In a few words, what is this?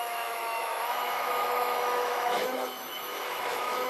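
immersion blender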